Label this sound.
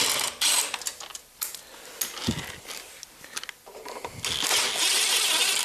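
power drill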